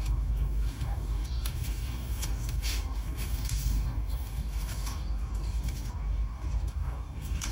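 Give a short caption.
Hands handling iPhone 11 packaging: the coiled charging cable, the paper inserts and the cardboard box tray. Faint paper rustles and scattered small taps and clicks, over a low steady hum.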